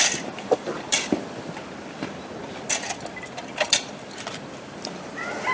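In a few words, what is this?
rooster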